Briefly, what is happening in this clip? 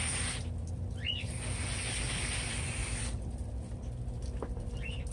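Water spraying in fine streams onto potted pothos leaves and soil.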